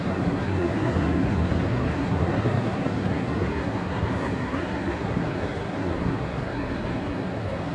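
Steady, even rumbling noise of idling vehicles, echoing in an enclosed garage.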